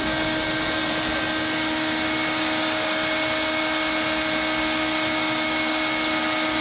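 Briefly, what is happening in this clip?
Electric air blower for inflating water walking balls running steadily, a constant hum and rush of air that does not change.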